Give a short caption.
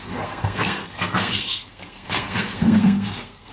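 Rubber boots treading and grinding leafy vegetables in a wet mess: irregular wet squelching and crackling as the food is crushed underfoot.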